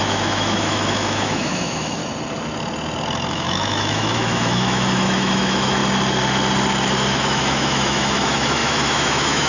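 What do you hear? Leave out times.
Kubota tractor's diesel engine running as the tractor works through flooded paddy mud on cage wheels.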